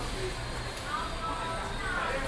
南門公有零售市場, Taoyuan City - Walking in the market
Walking in the market, Traffic sound